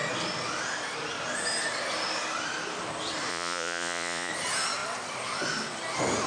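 Several electric off-road RC buggies racing, their motors whining up and down in pitch as they accelerate and brake, with echo from the hall. A thump about six seconds in, followed by a long rising whine.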